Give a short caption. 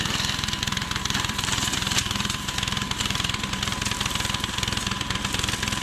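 Billy Goat Outback walk-behind brush cutter's small gasoline engine running steadily under load as the machine is pushed through tall dry grass.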